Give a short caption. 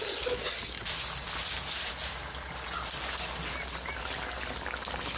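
A spatula stirring and scraping in a cooking pan as spice paste and raw tomato fry and sizzle.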